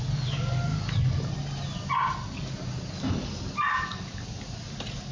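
A dog barking twice, two short barks about a second and a half apart.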